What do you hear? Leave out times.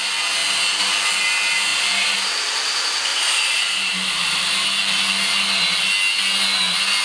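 Band saw cutting lengthwise through a 20×20 mm square steel bar: a steady sawing hiss with faint wavering high whines.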